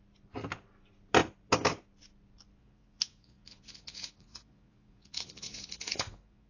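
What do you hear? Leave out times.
Thin polycarbonate cover of a wireless charger being pried and peeled off its glued backing: scattered clicks and scraping.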